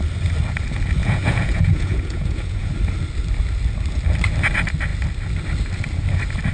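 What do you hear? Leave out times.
Wind rumbling and buffeting on an action camera's microphone, mixed with a snowboard sliding and scraping over snow.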